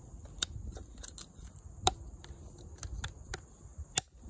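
LionSteel M7 fixed-blade knife chopping into wood with its front edge: a run of sharp knocks of uneven strength, the hardest coming about every two seconds.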